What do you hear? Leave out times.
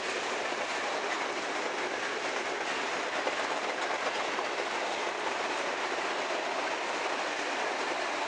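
Freight train of Eaos open coal wagons rolling past: steady rumble and clatter of wheels on the rails.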